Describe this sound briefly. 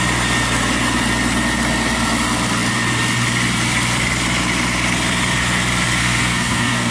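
Kubota B2400 compact tractor's three-cylinder diesel engine running steadily while the tractor is driven, its pitch shifting a few times as the engine speed changes.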